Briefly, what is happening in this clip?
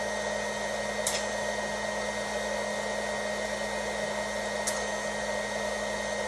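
DASH Turbo POP hot-air popcorn maker running with a steady fan-and-heater hum.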